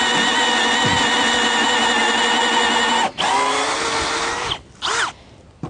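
Bosch GSB 185-LI 18 V cordless drill running steadily with a 14 mm wood bit, boring lengthwise through a board. About three seconds in the motor cuts out and restarts at a lower pitch. Near the end there is a short burst of the motor spinning up and winding down.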